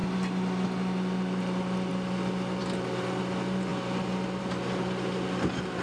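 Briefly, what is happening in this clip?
Ditch Witch SK900 mini skid steer's engine running at a steady speed under load as the machine digs rocky soil, with a few scattered knocks from the bucket against stones.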